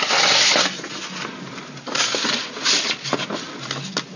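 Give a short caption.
Paper and cardboard rustling and scraping as they are handled and laid in a cardboard box, with a few light taps.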